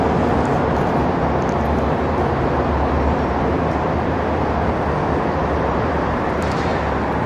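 Steady road traffic noise, a continuous rumble of passing vehicles without any single standout event.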